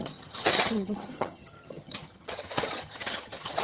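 Tableware being set on a dining table: plates, glasses and cutlery clinking and knocking together in a quick, irregular run of sharp clinks.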